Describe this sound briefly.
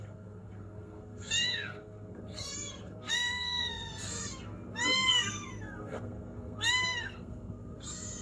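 Young kittens mewing.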